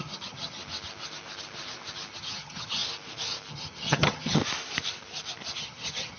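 Handheld eraser rubbing across a whiteboard in quick back-and-forth strokes, faint, with a few louder strokes about three and a half seconds in.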